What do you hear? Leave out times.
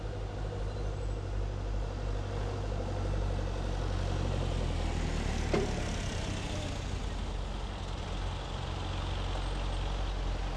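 Vintage farm tractor engines running as tractors drive along a road.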